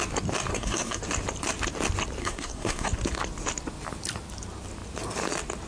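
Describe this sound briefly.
Close-miked chewing of crisp raw cucumber sticks.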